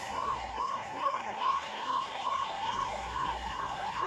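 Emergency-vehicle siren sounding a fast rising-and-falling wail, about two sweeps a second, over the low rumble of vehicle engines.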